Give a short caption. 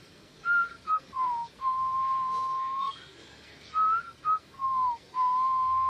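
A person whistling a slow tune: one clear tone held in short notes with small slides up and down, broken by frequent sharp clicks.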